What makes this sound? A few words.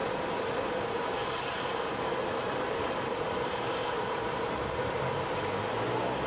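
airplane engine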